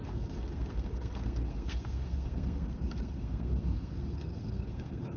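A 2020 Jeep Gladiator driving on a snow-covered dirt trail, heard from inside the cab: a steady low rumble of engine and tyres, with a few faint ticks.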